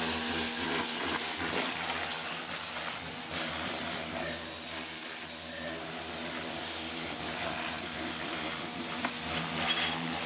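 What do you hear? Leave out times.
Pressure washer running: a steady motor hum under the continuous hiss of the water jet blasting mud off a stripped car's engine bay and bodywork.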